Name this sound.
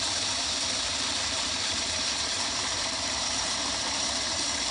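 machine hum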